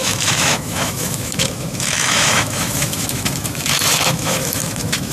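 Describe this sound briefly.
Hands crushing and crumbling a handmade ball of packed dry, gritty dirt.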